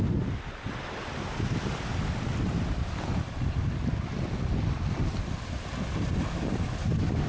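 Wind buffeting the microphone in irregular gusts, over the steady wash of small lake waves breaking on the shore.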